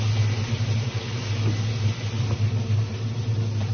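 Chili-seasoned pork slices sizzling in a non-stick frying pan, a steady hiss with a low steady hum underneath; the seasoned meat is starting to scorch.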